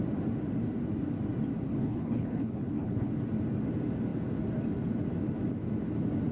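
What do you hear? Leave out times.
Steady cabin noise inside a Boeing 737-800 on approach: an even, dense rumble of its CFM56 turbofan engines and rushing airflow, with no change in pitch or level.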